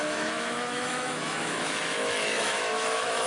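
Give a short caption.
Several classic superbike racing motorcycles accelerating out of a corner. Their engines overlap, each rising in pitch, dropping at a gear change and climbing again.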